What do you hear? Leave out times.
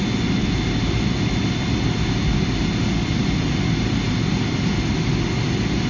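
Steady cabin noise of a jet airliner taxiing: a low hum with a few faint steady high tones over it, unchanging throughout.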